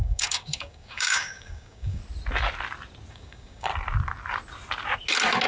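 A handful of short metallic clinks and taps from a steel gate latch being fitted to a wooden gate post, spaced about a second apart over a low rumble.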